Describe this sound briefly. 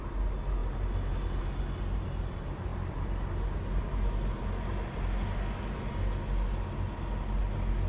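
Diesel engine of a Volvo VNL860 semi truck, heard from inside the cab, running steadily with a low hum as the truck rolls slowly.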